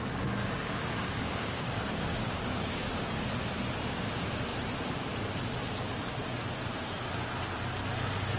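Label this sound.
rain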